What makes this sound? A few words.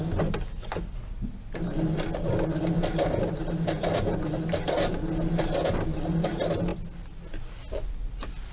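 sewing machine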